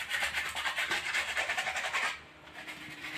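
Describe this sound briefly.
Sandpaper rubbed quickly back and forth on the cut end of a plastic (PVC) water pipe, roughening it so silicone sealant will stick.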